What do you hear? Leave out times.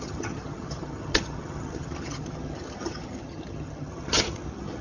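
Raw blue crab pieces and claws clacking against a stainless colander and cooking pot as they are handled.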